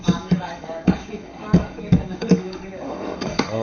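Indistinct voices talking, broken by a run of about nine sharp clicks and knocks; the sharpest comes a little before the end.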